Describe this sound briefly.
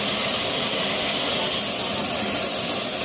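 Steady jet-engine noise from a transport aircraft on the ground.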